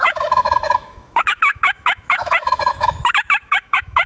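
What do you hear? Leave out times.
Wild turkey tom gobbling over and over.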